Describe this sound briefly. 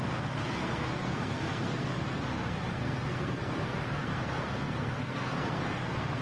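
Steady low engine drone under a constant wash of outdoor background noise, with no distinct events.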